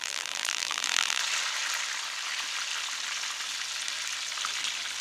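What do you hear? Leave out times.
Tahu bacem, tofu pre-boiled in spiced palm-sugar broth, frying in hot oil in a pan: a steady sizzle full of fine crackles.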